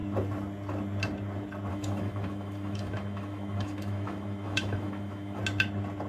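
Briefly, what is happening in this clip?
Grundig front-loading washing machine in its wash phase: the drum motor hums steadily as the laundry tumbles in water, with a few sharp clicks along the way.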